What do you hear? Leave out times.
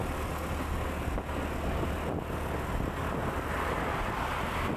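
Motorcycle engine running as the bike rides along a road, with a steady rush of wind on the microphone.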